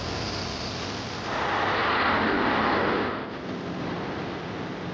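HÜRJET jet trainer's single General Electric F404 turbofan engine running at take-off power, a rushing jet noise that swells louder for about two seconds in the middle, then drops back.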